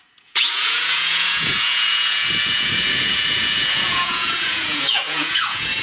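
Cordless drill motor starting about half a second in and running steadily at high speed with a high whine.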